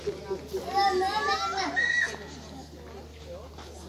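Children playing: a child calls out in a high voice for about a second, starting about a second in, over quieter background chatter.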